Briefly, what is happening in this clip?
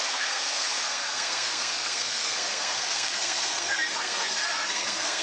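A field of dirt-track Pro Stock race cars running together, their engines making a loud, continuous noise with pitch rising and falling as cars go by.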